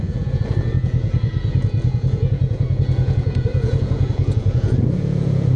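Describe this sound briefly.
Polaris RZR XP 1000 side-by-side's parallel-twin engine running steadily under throttle, easing off briefly a couple of times and picking up again, with scattered clicks and knocks over it.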